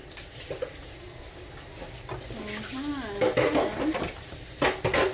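Kitchen handling sounds: a few sharp clinks of pots and lids near the start, then a large kitchen knife cutting raw chicken breast on a cutting board, with knocks of the blade on the board. A short vocal sound, unlike words, comes in the middle among the louder strokes.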